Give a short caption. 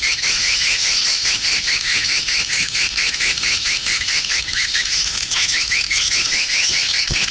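Swiftlet lure call: a dense, nonstop chorus of rapid, high chittering swiftlet twitters, the 'outside' sound played from a swiftlet house to draw the birds in.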